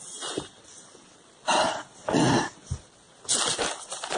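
A short cough about two seconds in, with brief rustles of paper pages being handled before and after it.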